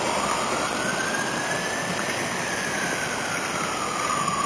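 A siren wailing, its pitch rising slowly for about three seconds and then falling again, over a steady rushing noise.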